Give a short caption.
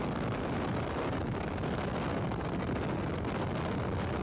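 Helicopter engine and rotors running steadily in flight, heard from inside the cabin as a loud, even drone with wind noise on the microphone.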